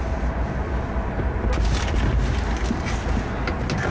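Low rumble of a handheld camera's microphone being moved about inside a parked car, with a few faint clicks in the second half.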